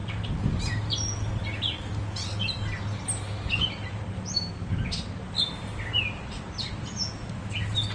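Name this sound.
rifle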